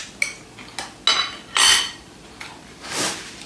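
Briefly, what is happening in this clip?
A few light clinks of cutlery on china plates.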